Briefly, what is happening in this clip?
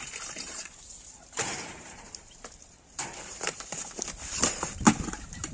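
Goats bleating now and then, with footsteps in snow and a plastic tub being handled.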